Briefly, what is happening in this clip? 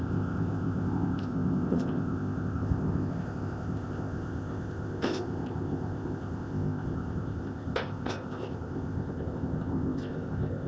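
Daegu Metro Line 3 rubber-tyred straddle-beam monorail car running, heard from inside the carriage: a steady rumble with a faint motor tone that rises in pitch as it picks up speed leaving a station, and a few sharp clicks and knocks from the car.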